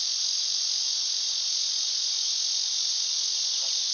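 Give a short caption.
A steady, high-pitched chorus of insects trilling without a break, with a few faint short chirps over it.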